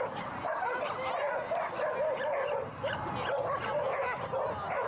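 A dog barking and yipping excitedly without a break, several short high calls a second.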